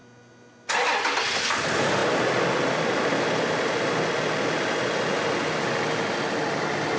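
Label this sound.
car engine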